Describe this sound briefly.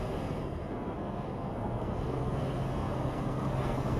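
Strong wind rushing steadily over the microphone of a vehicle driving away from a nearby tornado.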